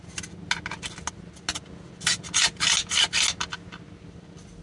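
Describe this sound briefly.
Small plastic crossbow parts being handled and trimmed: scattered clicks and scrapes.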